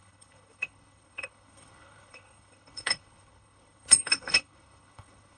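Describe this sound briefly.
Light metal-on-metal clinks and taps from a steel graduated disc being fitted onto a BS-0 dividing head.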